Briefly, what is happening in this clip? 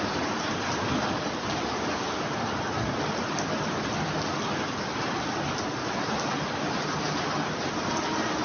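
Steady rain falling on wet paving and shallow puddles: an even hiss of rain with occasional single drop ticks.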